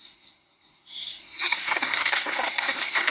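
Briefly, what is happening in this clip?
Birds chirping with many short, quick calls.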